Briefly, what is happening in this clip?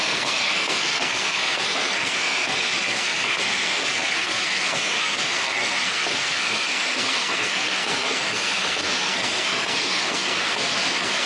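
AWP-60 automatic actuator placing machine running: its vibratory bowl feeder rattles plastic aerosol actuators along the track while aerosol cans clatter along the conveyor, a steady, dense clatter with a hiss.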